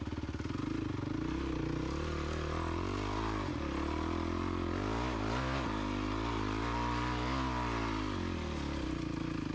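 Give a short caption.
Honda CRF450X's single-cylinder four-stroke engine running under a rider's throttle on rocky ground, its pitch rising and falling again and again as it revs and backs off.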